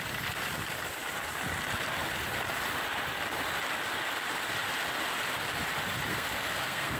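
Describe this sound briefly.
Skis sliding and scraping over groomed snow, with wind buffeting the microphone: a steady rushing hiss that rises and falls.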